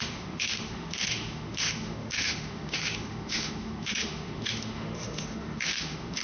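Salt being ground by hand from a salt grinder, a crunching stroke about every half second as the grinder is twisted.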